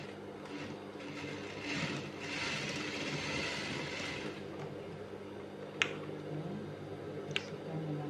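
Juki industrial sewing machine running and stitching through fabric for a few seconds over its motor's low hum. Later come two sharp snips as scissors cut the thread.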